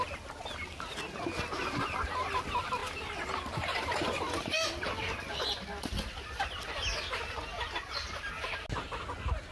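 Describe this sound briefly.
A large flock of local free-range chickens clucking and calling all the time.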